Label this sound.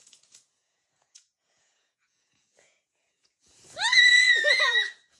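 girl scream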